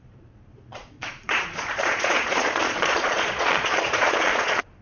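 Audience applauding: a couple of first claps about a second in, then steady applause that cuts off suddenly near the end.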